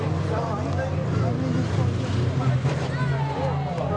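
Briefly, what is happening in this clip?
Several banger racing cars' engines running together, a steady low drone with pitches rising and falling as the drivers rev.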